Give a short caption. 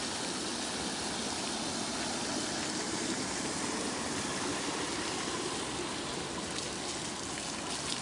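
Water fountain running: water sheeting off stainless-steel channels and splashing into shallow pools and a drain grate, a steady even splashing.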